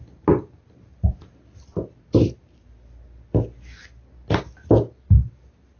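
Rolling pin rolled back and forth over a thin strip of chebakia dough on a table: about eight short thuds and rubs, one with each stroke.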